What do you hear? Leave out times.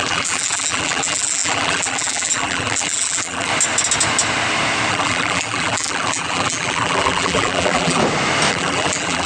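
Repeated sharp metal-on-metal strikes and clinks from hand tools working a steel rail, over the steady running of track-maintenance machinery.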